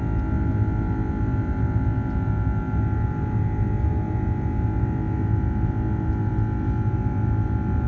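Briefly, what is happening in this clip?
Airbus A330-200's Rolls-Royce Trent 700 turbofan engines heard from inside the cabin during the climb after takeoff: a steady low roar with several steady whining tones above it.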